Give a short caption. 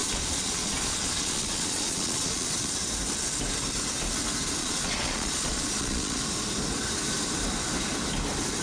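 BR Standard Class 9F 2-10-0 steam locomotive arriving with its train: a steady, unbroken mix of hiss and low rumble.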